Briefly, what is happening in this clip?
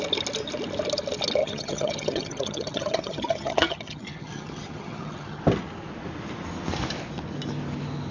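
Water poured from an insulated bottle into a steel camp cup, the filling sound rising slightly in pitch as the cup fills.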